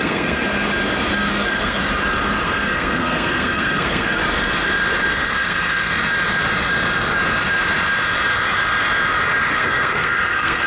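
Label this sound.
jet snowblower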